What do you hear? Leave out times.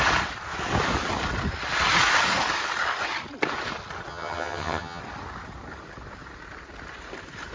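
Wind rushing over a phone microphone and skis sliding and scraping on groomed snow during a downhill ski run.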